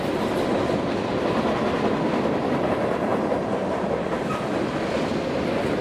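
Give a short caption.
Freight cars of a long mixed freight train rolling past: a steady, even rumble of steel wheels on the rails with a clickety-clack.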